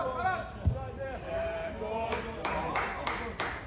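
Men's voices talking and calling out, with a single dull thump about a second in, then a quick run of about six sharp clicks or knocks through the second half.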